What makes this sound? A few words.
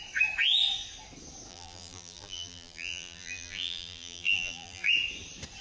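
bird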